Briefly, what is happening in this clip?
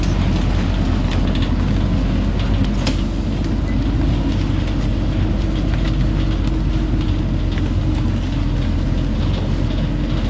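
Thaco Forland FC950 4WD truck's diesel engine idling.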